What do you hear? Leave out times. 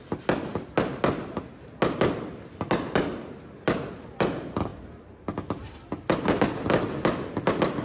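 Aerial fireworks shells bursting in quick succession.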